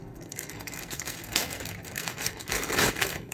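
Clear plastic zip bag crinkling as hands handle it and take an accessory out, in irregular crackles that are loudest a little under one and a half seconds in and again around two and a half seconds in.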